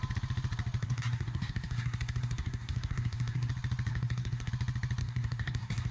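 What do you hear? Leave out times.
ATV (four-wheeler) engine running.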